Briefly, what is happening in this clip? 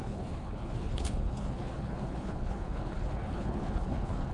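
Steady rumble of a car's engine and tyres on the road, heard from inside the moving car.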